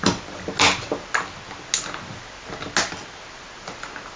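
A handful of sharp metal clicks at irregular intervals, the loudest about a second in, as a screwdriver tip prises the retaining clip off the electric meat grinder's gear shaft.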